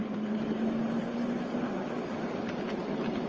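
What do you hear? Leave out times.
1-inch-scale Alco RS3 diesel-electric model locomotive running along the track.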